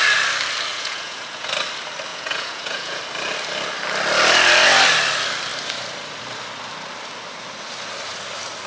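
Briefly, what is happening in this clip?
Honda SH150 scooter's single-cylinder four-stroke engine and exhaust going past close by again and again, the pitch and level rising as it approaches and dropping away after.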